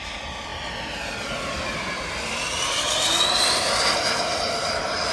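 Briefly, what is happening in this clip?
Twin 110 mm Hacker Streamfan electric ducted fans with E50 motors on an RC model jet whining in a low pass.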